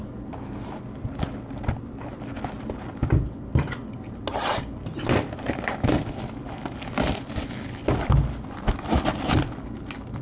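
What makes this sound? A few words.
foil wrappers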